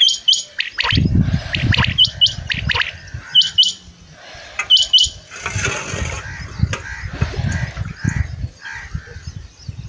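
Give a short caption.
Common quail calling from inside cloth-covered cages: short, sharp calls repeated in quick runs.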